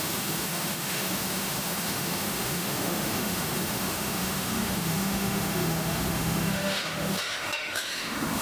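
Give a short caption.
Vegetables and masala sizzling on a large flat iron tava while a steel spatula strikes and scrapes the griddle.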